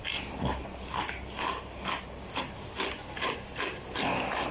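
Slicker brush raking through a matted, curly dog coat in short repeated strokes, a scratchy brushing sound about twice a second as the knots are worked loose.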